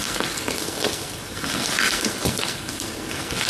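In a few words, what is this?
slime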